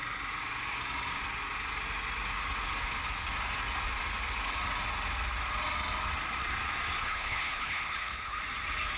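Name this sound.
go-kart engine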